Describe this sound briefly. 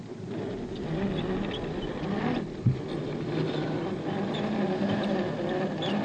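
Electric motor and gear train of an Axial SCX10 II RC crawler whining as it pushes through deep snow, the pitch rising and falling with the throttle.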